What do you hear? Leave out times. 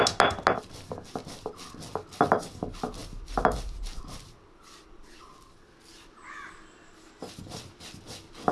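Handling clatter of cooking work.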